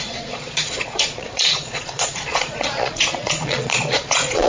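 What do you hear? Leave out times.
Close-miked eating of black-bean-sauce noodles: wet slurps, chewing and lip smacks, with clicks of metal chopsticks.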